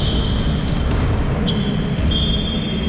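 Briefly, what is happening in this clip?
Basketball game sounds in a sports hall: players' sneakers squeaking in short, sometimes sliding chirps on the court floor, and a basketball bouncing, over a steady low hall rumble.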